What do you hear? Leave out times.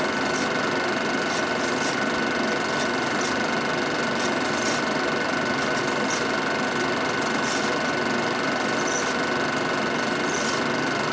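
Film projector running: a steady mechanical whir with faint scattered clicks.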